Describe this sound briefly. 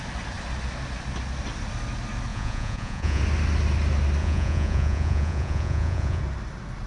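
A 1986 Chevrolet Suburban's engine running steadily with the hood open, just after being repaired from a no-spark condition.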